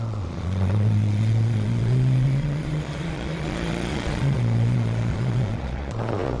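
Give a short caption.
Jeep Grand Cherokee ZJ engine heard from inside the cabin under hard acceleration.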